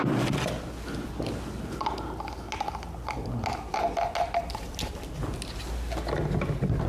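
Plastic irrigation fittings being handled while a solenoid valve is fitted to a poly manifold: a louder rustle and knock at the start, then scattered light clicks and taps of plastic parts.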